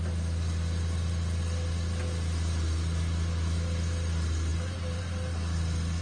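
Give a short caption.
Komatsu PC210 crawler excavator's diesel engine running steadily under digging load, with a constant whine over the low engine drone.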